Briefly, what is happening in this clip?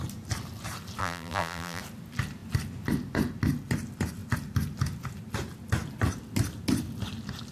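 Metal fork mashing soaked dog food into mush in a stainless steel bowl.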